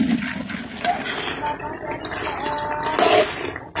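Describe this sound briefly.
A metal spatula clinking and scraping against a steel wok while crabs are stirred as they cook.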